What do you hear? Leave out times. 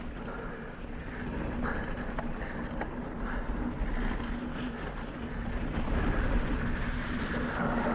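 Electric mountain bike riding down a trail over dry fallen leaves: continuous tyre crunch and rattle through the leaf litter and the bike chattering over rough ground.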